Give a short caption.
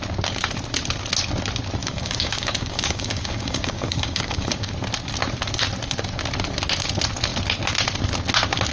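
Crackling fireplace ambience: irregular pops and crackles scattered throughout over a steady low rumble.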